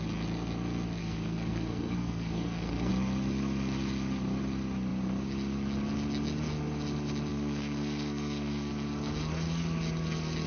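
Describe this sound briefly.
Engine of a 3-metre Giles 202 RC model plane running steadily at low throttle, close up, after being hand-started by flipping the propeller. Its pitch steps up or down to a new steady level a few times as the throttle is moved.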